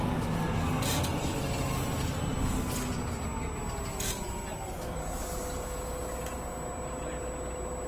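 Solaris Urbino 18 articulated city bus heard from inside: the engine and drivetrain run with a low rumble whose pitch falls as the bus slows. A steady whine holds from about halfway on. Two short hissing clicks come about one second and three and a half seconds in.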